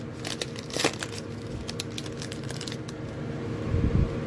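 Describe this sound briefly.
Foil trading-card pack being torn open and crinkled.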